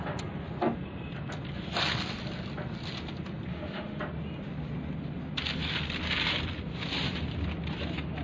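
Newspaper sheets rustling and crackling and masking tape being pulled off its roll, in short bursts, with a sharp click about half a second in.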